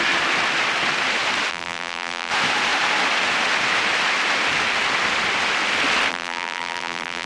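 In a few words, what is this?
crowd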